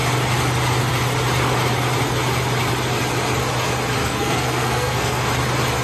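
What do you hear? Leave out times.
Servo-driven B220 high-speed SOS (square-bottom) paper bag making machine running: a dense, even mechanical clatter over a constant low hum.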